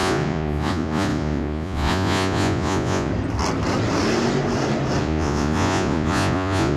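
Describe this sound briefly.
Monster truck's supercharged V8 engine revving hard, its pitch climbing and falling again and again as the truck accelerates and lifts off across the dirt.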